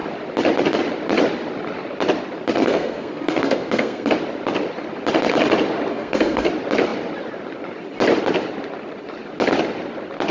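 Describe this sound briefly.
Fireworks display.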